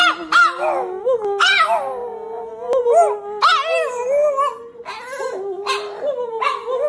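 Boston terrier howling in a run of wavering calls that rise and fall, restarting every second or so over a steady held tone.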